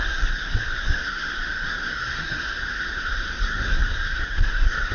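Wind buffeting the microphone in low gusts, over a steady hiss.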